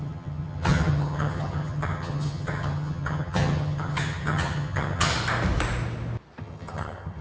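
Table tennis rally: the celluloid-type ball clicking back and forth off rubber-faced paddles and the tabletop, about three hits a second. A low steady hum runs underneath and cuts off about six seconds in, after which the clicks continue.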